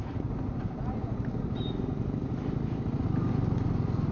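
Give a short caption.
Yamaha R15 V3's single-cylinder engine running at low speed under the rider, heard from the handlebar with road and wind noise.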